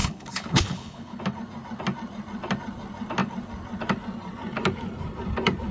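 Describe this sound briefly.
Antique hit-and-miss engine running on its own.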